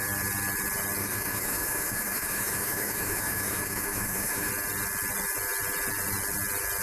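Ultrasonic cleaner running its roughly 20 kHz transducer in degas mode, stirring the water in its stainless tank: a steady hiss with a steady hum underneath. It cuts off suddenly near the end as the degas cycle switches the ultrasound off by itself.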